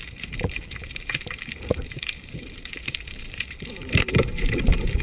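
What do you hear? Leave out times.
Underwater noise heard through a GoPro's waterproof housing as a diver swims.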